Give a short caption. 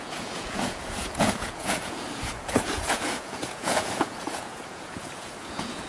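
Irregular rustling and light knocks from a canvas pack cover and pack-saddle gear being handled on a packed mule.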